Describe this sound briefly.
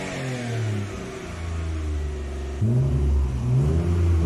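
Alfa Romeo 156's 2.5-litre Busso V6 being revved in place, again and again, its pitch rising and falling with each blip of the throttle.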